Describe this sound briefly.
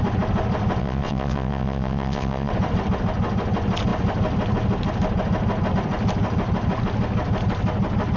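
Small outrigger boat's engine running steadily, a fast, even pulsing beat.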